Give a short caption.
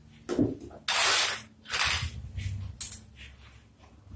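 Tool-handling knocks and rattles as a cordless drill-driver is picked up and set against a clamped melamine corner.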